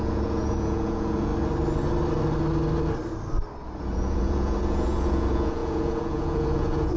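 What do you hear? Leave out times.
Detroit Diesel engine of a Freightliner semi pulling through the gears of a 13-speed manual, heard inside the cab.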